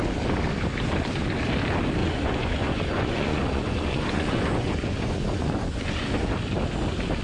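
Wind rushing steadily over the camera microphone as a Trek Top Fuel mountain bike rolls fast along a dirt trail, with tyre noise and faint knocks and rattles over bumps.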